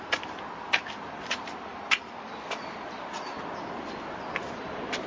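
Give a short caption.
Road traffic passing.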